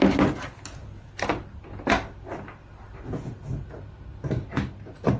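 A string of irregular light clicks and knocks from hands handling a power cord and the metal case of a network switch as the power is hooked up, the loudest near the start and about one and a half seconds in.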